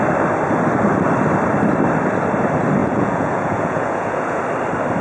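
Wind blowing on the microphone: a steady rush of noise with no distinct tones.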